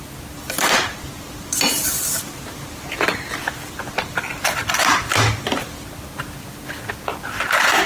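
Scattered light clicks and knocks of small tools and pieces being set down on a table, with a short crinkling rustle of a plastic zip-top bag about seven and a half seconds in.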